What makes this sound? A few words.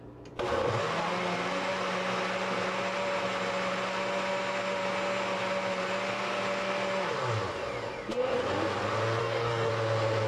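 blender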